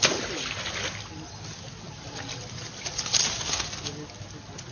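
Long-tailed macaques splashing in shallow floodwater: one sharp splash about a third of half a second in, then a second, softer burst of splashing about three seconds in.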